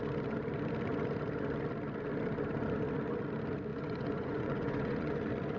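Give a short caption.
A river trawler's engine running steadily under way, a loud, even drone with a strong hum, over the rush of water along the hull.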